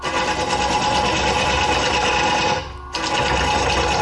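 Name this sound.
wood lathe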